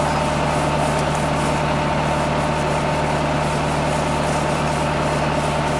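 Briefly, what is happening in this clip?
Tubewell pump running steadily with a constant hum, and water rushing from its outlet pipe into the concrete tank.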